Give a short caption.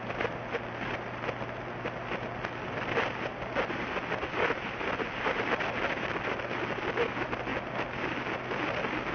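Wind buffeting and road noise on the camera's microphone from a vehicle travelling at road speed.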